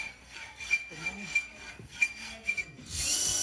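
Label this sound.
drill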